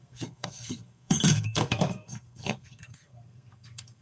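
Light clicks, taps and clinks of wire and small hand tools being handled on a workbench as stripped copper wire ends are twisted together, with a close run of sharper clicks about one and a half seconds in. A low steady hum runs underneath.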